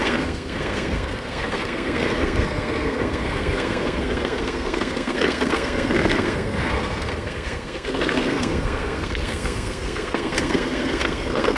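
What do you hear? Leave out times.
Mountain bike running fast down a loose gravel and stone trail: steady rumble of tyres over stones mixed with wind on the microphone. Short knocks and rattles from the bike over rocks.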